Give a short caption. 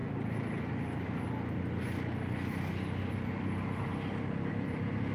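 Street traffic heard from a moving vehicle: steady engine and road noise, with a few short horn toots.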